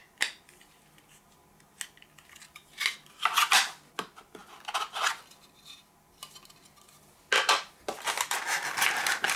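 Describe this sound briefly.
Plastic parts of a model airliner's display stand and its packaging being handled: scattered clicks, taps and light scrapes of plastic on plastic.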